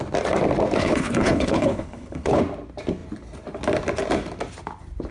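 Clear plastic bag crinkling and rustling as it is handled, with irregular clicks and clatter and a louder crackle about two seconds in.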